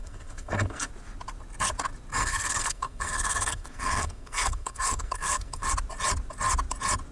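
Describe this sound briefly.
High-carbon steel knife blade stroked across the coarse side of a two-sided sharpening stone to establish an edge.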